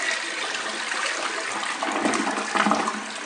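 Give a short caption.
Crane Plumbing Galaxy toilet flushing: water rushing and swirling down the bowl.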